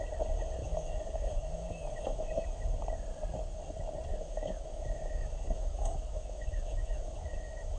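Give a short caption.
Outdoor marsh ambience.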